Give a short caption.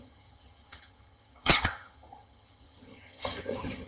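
Metal tongs clanking and scraping in a stainless steel sauté pan as shredded carrots are tossed.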